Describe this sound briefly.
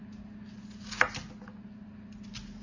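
Chef's knife chopping a white onion on a wooden cutting board.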